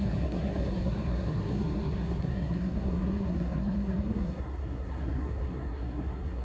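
Freight train's autorack cars rolling past close by: steady, loud rumble of steel wheels on rail. A low hum in the rumble drops away about four and a half seconds in.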